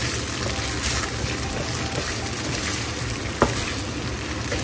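Linguine and canned tuna sizzling in a nonstick frying pan while being stirred and tossed with a wooden spatula, with a single sharp knock about three and a half seconds in.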